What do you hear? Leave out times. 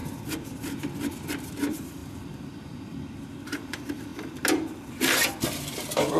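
Sheet-metal hood of a Field Controls power venter being unfastened and pulled off with a screwdriver: scattered metal clicks, taps and short scrapes.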